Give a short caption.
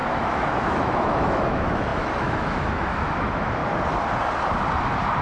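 Motorway traffic: lorries and cars passing, a steady roar of tyres and engines that swells as each vehicle goes by and eases off between them.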